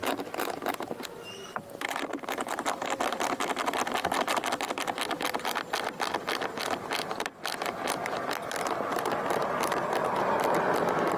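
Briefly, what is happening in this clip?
Small hand ratchet with a socket clicking rapidly as it drives in a speaker's mounting screws.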